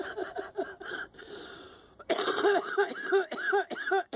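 Miniature donkey braying: a long hee-haw run of short, rhythmic pitched strokes at about three a second, breaking off for a breath after about a second and starting again.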